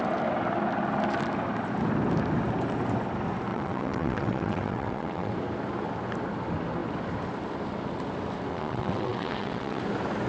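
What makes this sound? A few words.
engine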